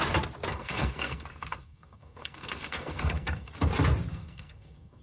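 Handling noise from a camera being carried and set down: scattered knocks, bumps and rustling, with the loudest dull thump about four seconds in.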